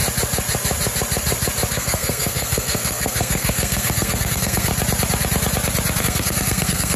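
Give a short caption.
Lego vacuum engine running, its plastic parts clattering in a rapid, even rhythm over the steady rush of the vacuum cleaner suction that drives it.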